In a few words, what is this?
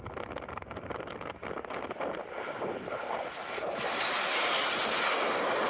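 jet aircraft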